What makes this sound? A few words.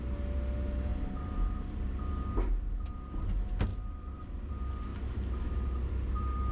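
excavator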